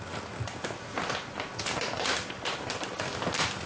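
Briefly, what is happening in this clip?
Clear plastic greenhouse sheeting crinkling and crackling under two kittens' paws and claws as they clamber and tussle on top of it. The crackles and taps come irregularly.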